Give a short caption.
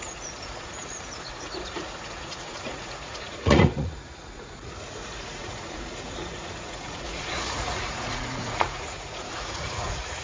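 Bottle gourd curry sizzling gently in a nonstick pot.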